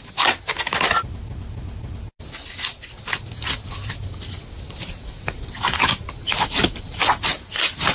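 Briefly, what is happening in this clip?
Glossy slime being pulled, squeezed and folded by hand: sticky clicks and pops in irregular bursts, with short quiet pauses between handlings.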